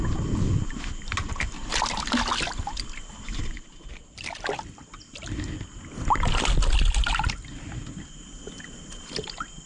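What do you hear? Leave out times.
Water sloshing and splashing in the bottom of a small boat in irregular bursts as a freshly caught fish lying in it is handled.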